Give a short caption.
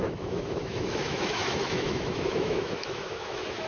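Small lake waves breaking and washing up a gravelly shore, swelling and easing, with wind rumbling on the microphone.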